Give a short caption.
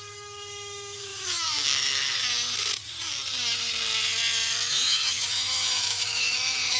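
Dremel rotary tool cutting a headlight projector shroud. Its high whine repeatedly sags and recovers in pitch as it bites into the shroud.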